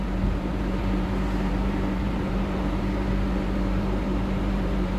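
Steady humming drone with a hiss beneath it, unchanging and with no separate events.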